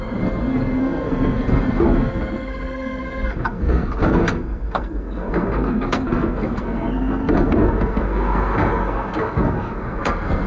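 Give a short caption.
TW6000 tram standing at a stop, its onboard equipment humming steadily with several fixed tones.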